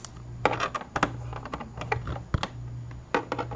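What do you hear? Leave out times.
Irregular clicks, taps and rattles of a USB cable plug being worked into the rear ports of an HP all-in-one PC, with cables being handled, over a steady low hum.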